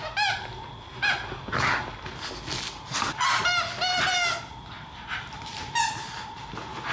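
Squeaker in a plush dog toy squeaking in short bursts as two dogs bite and tug at it, with a quick run of four squeaks a little past the middle and brief scuffling between.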